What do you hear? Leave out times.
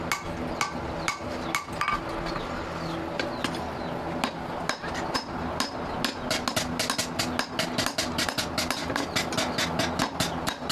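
Hand hammer forging a red-hot steel axe head on an anvil.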